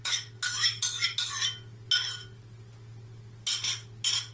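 Metal spoon clinking and scraping against a porcelain bowl while scooping out thick yogurt: a quick run of sharp clinks in the first two seconds, one more just after, then two more near the end.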